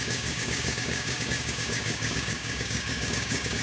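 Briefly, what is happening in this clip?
Ford 429 V8 in a 1951 Ford F-1 pickup running, newly got running, with the throttle worked.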